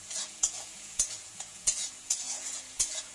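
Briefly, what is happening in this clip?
Metal spatula stirring and scraping tomato and onion masala in a black kadai, over a steady sizzle of frying.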